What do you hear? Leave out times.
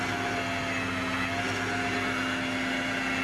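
Flatbed tow truck running with its PTO engaged, giving a steady mechanical whine from the hydraulic drive that works the winch.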